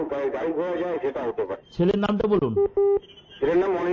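Speech heard over a telephone line, broken about three seconds in by a brief steady telephone beep.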